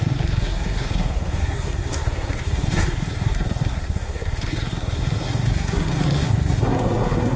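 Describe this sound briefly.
Motorcycle engine running steadily as the bike rides along a rough dirt track.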